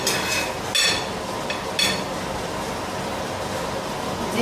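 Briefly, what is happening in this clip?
Kitchen utensils knocking against dishes while food is served: about ten separate, irregular clinks.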